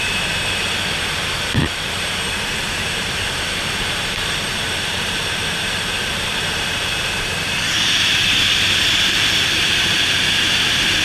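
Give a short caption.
Inside the cabin of a de Havilland DHC-3 Otter turboprop in flight: the engine and propeller drone steadily.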